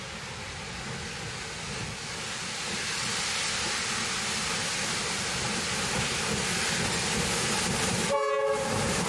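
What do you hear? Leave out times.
A goods train double-headed by a Y class diesel-electric locomotive and a 2-8-0 steam locomotive approaches, its running noise growing steadily louder.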